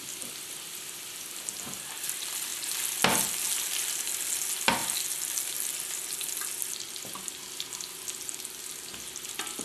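Boiled potato pieces sizzling steadily in butter and oil in a frying pan. Two sharp knocks, about three and four and a half seconds in, as the pan is shaken and the potatoes tossed, and a plastic spatula scraping and stirring near the end.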